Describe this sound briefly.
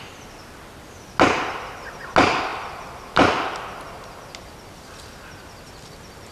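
Four sharp blows of a hammer driving a felling wedge into a tree's back cut, the first lighter.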